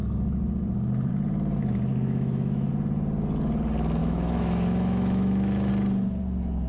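Chevrolet Tahoe V8 heard from inside the cabin through its new true dual cat-back exhaust with 6x18 tips, loud as it accelerates. The exhaust note climbs in pitch for several seconds, then drops as the throttle eases off near the end.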